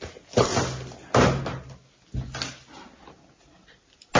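A series of four sudden thuds, each dying away quickly, the last the loudest, near the end.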